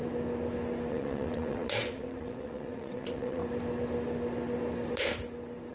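Bubblegum being chewed and blown into bubbles close to the mic, with two sharp snapping pops, about one and a half and about four and a half seconds in. A steady low hum runs underneath.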